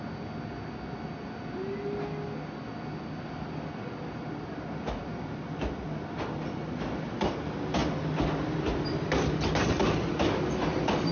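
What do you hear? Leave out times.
Iyotetsu 610 series four-car electric train pulling out and passing close by.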